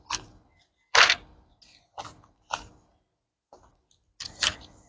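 Bible pages being flipped by hand: a series of about eight short, crisp page turns with brief gaps between them, the loudest about a second in.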